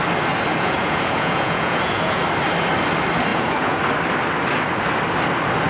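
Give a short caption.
Steady mechanical din of a car assembly plant, with machinery and conveyors running and a few faint clanks.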